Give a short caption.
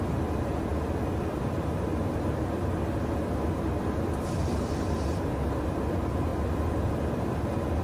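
Steady drone of engine and airflow noise inside a KC-135 Stratotanker's boom operator station in flight, heavy in the low end.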